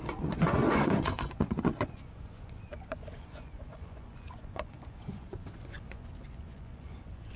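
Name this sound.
fish flopping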